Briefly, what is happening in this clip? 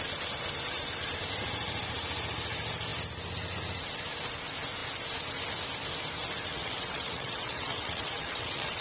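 Motorcycle engines idling in a slow traffic queue, with the steady rumble of city traffic around them.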